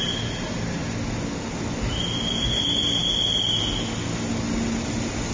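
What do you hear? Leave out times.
JR East 203 series electric commuter train rolling slowly into the platform with a steady low rumble.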